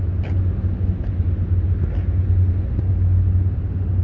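Steady low mechanical hum, with a few faint ticks over it.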